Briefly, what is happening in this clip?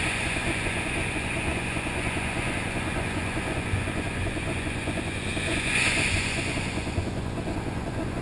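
Small waves breaking and washing up a sandy beach.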